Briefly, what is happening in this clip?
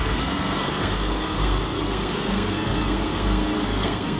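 Auto-rickshaw engine running steadily at low speed.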